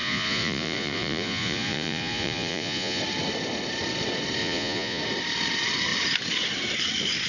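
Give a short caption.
Zipline trolley pulley running along the cable under a rider, a whine that rises slowly in pitch as the ride speeds up.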